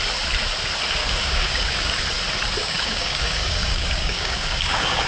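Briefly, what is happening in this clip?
Tap water gushing into a metal basin, with hands swishing and rubbing snails in the water.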